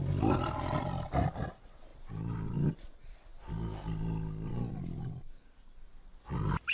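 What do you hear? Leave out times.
A sequence of wild animal calls. First a fur seal colony calls.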